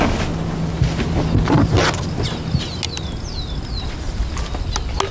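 Rustling and several sharp clicks and knocks of hunting gear being handled: a backpack shouldered and a scoped rifle gripped. Behind them a small bird gives a run of short, quick downward-sliding chirps.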